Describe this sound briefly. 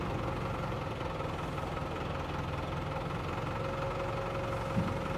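Forklift engine running steadily.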